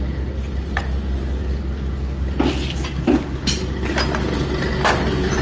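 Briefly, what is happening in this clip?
Steel parts of a Hino FM1J truck manual gearbox clinking and knocking as gears, shafts and a bearing are handled and set down in a sheet-metal tray: a scatter of separate metallic clinks.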